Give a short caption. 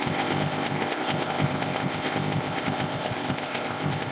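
Suzuki DT-25 two-stroke outboard motor running in a test tank.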